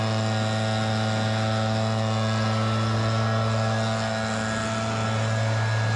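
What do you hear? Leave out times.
Gas backpack leaf blower with a two-stroke engine running steadily at high throttle, blasting dust out of a round baler.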